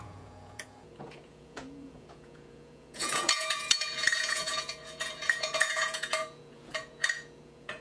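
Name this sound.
mixing bowl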